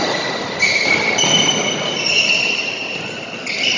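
Badminton rally: rackets hitting the shuttlecock several times, with players' court shoes squeaking on the court floor in high, held squeals that change pitch one after another.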